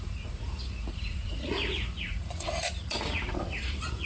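Small birds calling in short, quickly falling chirps, a few at a time, with two sharp clicks about three seconds in.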